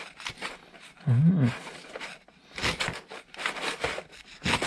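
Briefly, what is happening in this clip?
Steel tool scraping hard carbon buildup out of a port of a Honda N22 2.2 diesel intake manifold, in irregular scratching strokes. The port is choked with soot from recirculated exhaust gas.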